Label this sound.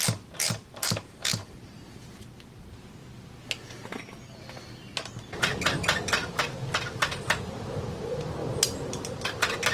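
ratchet wrench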